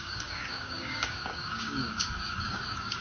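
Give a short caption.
Night insect chorus of crickets trilling steadily, with a high, rapidly pulsing chirp over it and a few faint scattered clicks.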